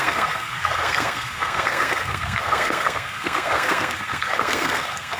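Fast-flowing floodwater rushing, with irregular sloshing and splashing as a person wades through it.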